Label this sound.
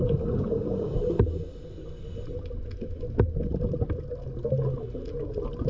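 water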